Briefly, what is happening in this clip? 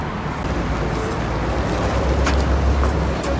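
Road traffic noise.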